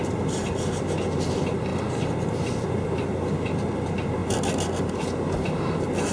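Felt-tip marker drawing lines on a white board: a few faint rubbing strokes over a low steady room hiss.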